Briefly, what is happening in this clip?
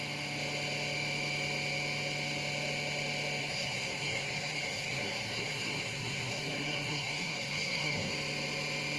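Chinese micro lathe's small electric motor running steadily with a high whine as it spins a wooden workpiece.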